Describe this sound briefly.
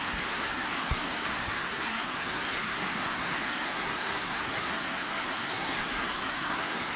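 Fast, shallow mountain river rushing over rocks in white-water rapids, a steady loud rush.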